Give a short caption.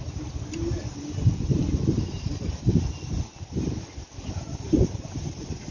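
A man chewing and biting into a grilled chicken leg close to the microphone.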